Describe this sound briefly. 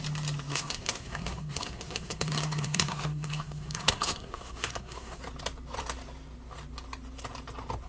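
Scattered light clicks and taps of kitchen handling.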